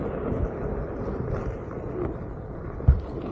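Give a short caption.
Onewheel electric board rolling along a wooded trail.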